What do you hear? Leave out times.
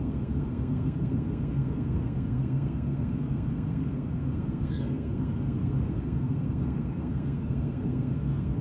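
Steady cabin noise of a jet airliner in flight, heard from a window seat over the wing: a constant drone of engines and rushing air with a faint steady whine above it.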